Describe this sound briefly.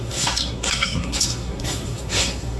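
Metal fork and spoon clinking and scraping on a ceramic plate during a meal: many light, irregular clicks, with a few louder knocks.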